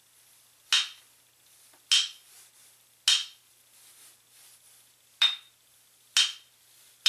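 A bench grinding wheel that was broken and glued back together, tapped with a screwdriver's plastic handle while hanging on a second screwdriver: seven short taps, four about a second apart, a pause, then three more. Each gives a dull thud rather than a clear high-pitched ring, the sign of a cracked wheel that fails the ring test and is unsafe to run.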